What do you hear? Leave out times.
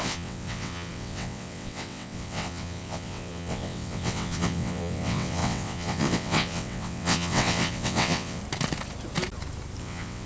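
Horse's hoofbeats cantering on wet sand arena footing, an uneven series of dull thuds.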